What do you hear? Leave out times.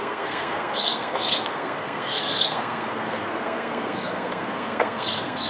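Small birds chirping in short, repeated calls.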